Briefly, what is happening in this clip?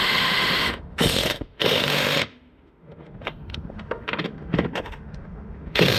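Tenwa half-inch-drive cordless brushless impact wrench hammering on a car wheel's lug nuts in repeated bursts.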